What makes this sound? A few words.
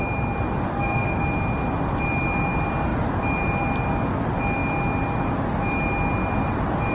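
railroad bell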